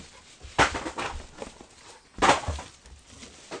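Two short, sharp handling noises about a second and a half apart, the second the louder, with faint rustling between.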